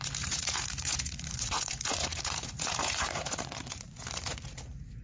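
The foil wrapper of a Topps Chrome baseball card pack crinkling and tearing as it is pulled open by hand: a dense crackle, loudest in the middle, dying away about four and a half seconds in.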